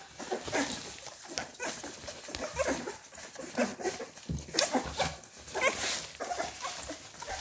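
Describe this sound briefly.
American Staffordshire Terrier puppies nursing: a steady patter of wet suckling and smacking clicks with many short squeaks and whimpers as they jostle for the mother's teats.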